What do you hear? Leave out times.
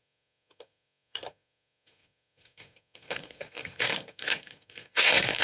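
A trading-card pack wrapper crinkling as it is torn open and pulled apart.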